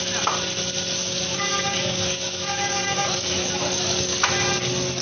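Mutton karahi sizzling in an iron karahi wok over a charcoal fire while a metal ladle stirs it, with two sharp knocks of the ladle against the pan, one near the start and one about four seconds later. A steady low hum runs underneath.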